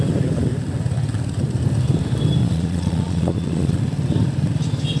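Motorcycles riding along a street: steady engine and road noise.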